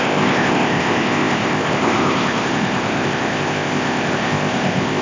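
Steady rush of water from a stream cascading over rocks at a small waterfall.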